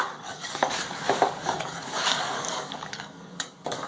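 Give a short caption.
Packaging and box contents being handled.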